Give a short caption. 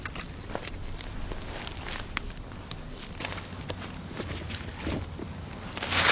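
Wood campfire crackling with scattered pops and clinks over a low, steady wind rumble.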